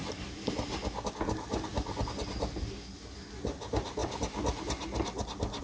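A large coin scratching the coating off a paper scratch-off lottery ticket in quick, short strokes, easing off briefly about two and a half seconds in.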